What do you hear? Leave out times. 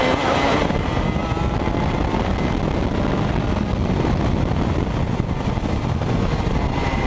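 Rotax 125cc two-stroke kart engine at racing speed, heard from on board.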